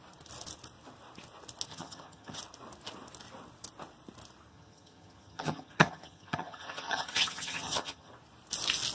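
Long-handled scrub brush scrubbing the wet aluminum skin of an Airstream trailer: faint, irregular scratchy strokes of bristles on metal, louder near the end.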